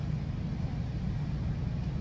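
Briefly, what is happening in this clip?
Steady low rumble of a GO Transit passenger coach running along the track, heard from inside the car.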